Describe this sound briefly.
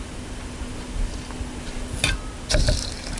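A metal ladle clinks against a steel cooking pot a few times.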